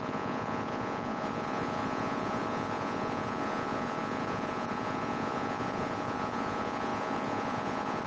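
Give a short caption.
Steady mechanical hum of a running machine, with several held tones over an even noise and no change in pitch or level.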